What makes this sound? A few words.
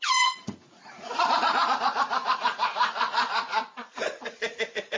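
air horn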